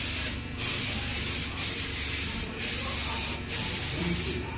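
Hissing spray in five back-to-back bursts of about a second each, with only brief breaks between them.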